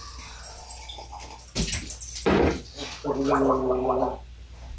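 A man gargling a mouthful of milk with his head tilted back: a steady, pitched gargle about a second long, near the end, after a short sharp sound about halfway through.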